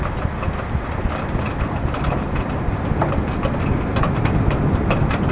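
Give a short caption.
Rain from a weak thunderstorm.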